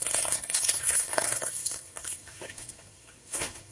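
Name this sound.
pouring water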